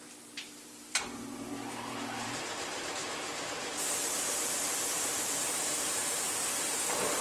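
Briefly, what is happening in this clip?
A few sharp clicks.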